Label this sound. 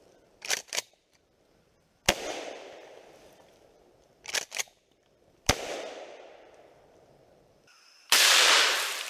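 shotgun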